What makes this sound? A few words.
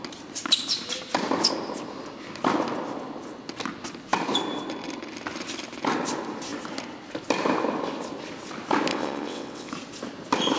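tennis ball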